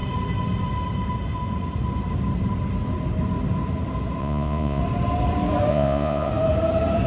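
Keisei AE-series Skyliner electric train accelerating past the platform: wheels rumbling on the rails. A steady whine dies away about five and a half seconds in, while a second whine climbs in pitch and grows louder as the train gathers speed.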